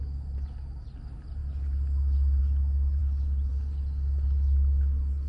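Outdoor ambience: insects trilling steadily in a high register over a low rumble that swells and dips.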